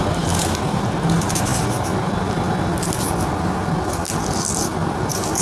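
Paper-and-foil wrapper of an ice cream cone crinkling and rustling in short bursts as it is handled and peeled off, with one sharper crackle about four seconds in, over a steady low hum.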